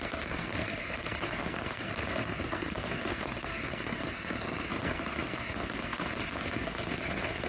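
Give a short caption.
Cone fountain firework spraying sparks: a steady rushing hiss thick with fine crackling.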